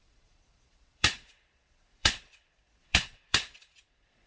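Four shotgun shots fired at ducks, about a second apart with the last two close together, each followed by a short echo.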